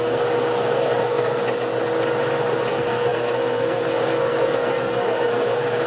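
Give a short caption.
Grizzly G0709 gearhead metal lathe running steadily with its spindle turning. The running sound holds one constant tone throughout. The spindle is turning the 5C collet adapter for a dial-indicator runout check.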